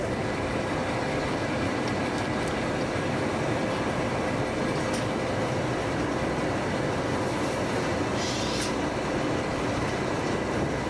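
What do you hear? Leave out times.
Steady mechanical running noise with a faint constant hum, broken by a few sharp clicks and knocks.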